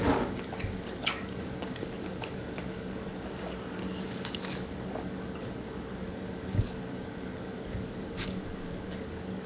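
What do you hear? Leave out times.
Grapefruit being pulled apart by hand over a bowl.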